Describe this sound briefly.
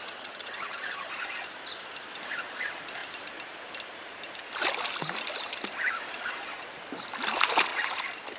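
Water trickling and splashing.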